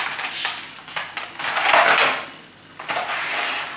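Clear plastic blister packaging being pulled open and handled, crackling loudly at the start and again about two seconds in, with a few sharp clicks as the parts in the tray shift.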